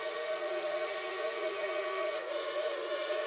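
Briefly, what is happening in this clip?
Multi-note chime steam whistle sounding three long blasts.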